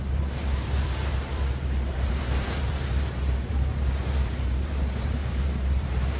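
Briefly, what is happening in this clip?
Wind buffeting the microphone over water rushing past a moving boat, with a steady low rumble underneath.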